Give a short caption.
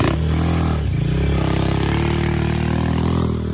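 ATV engine catching and revving.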